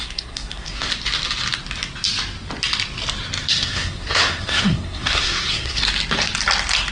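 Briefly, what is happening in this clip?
Gift wrapping being peeled open by hand, paper rustling and crinkling in short, irregular crackles as a pair of drumsticks is unwrapped.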